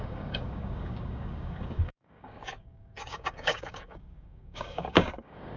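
Hands handling things: scattered sharp clicks, knocks and rubbing in a few short cuts, with a sudden drop to silence about one and a half seconds in and the loudest click about four and a half seconds in.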